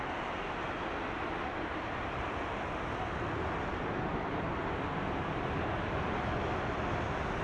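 Airbus A320 jet engines: a steady rushing roar that swells slightly in the middle.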